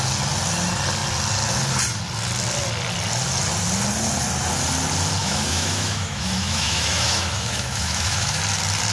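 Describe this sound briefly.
Several demolition derby trucks' engines running loudly together, revving up and down as they drive around the arena, with a few sharp knocks now and then.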